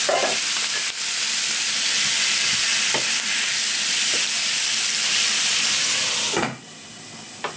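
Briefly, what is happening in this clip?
Vegetable chunks sizzling loudly in frying-hot oil in a pan, stirred with a wooden spatula with a few light knocks.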